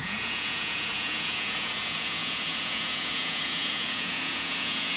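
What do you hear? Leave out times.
Countertop blender motor running at a steady speed, grinding cauliflower, potato, onion and boiled chickpeas in a little water into a paste.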